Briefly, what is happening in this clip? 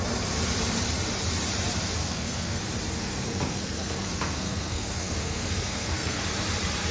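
Food sizzling and steaming on a commercial flat-top griddle over a steady low rumble.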